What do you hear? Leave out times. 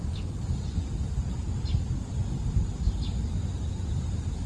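Outdoor ambience: insects, crickets or similar, chirping steadily.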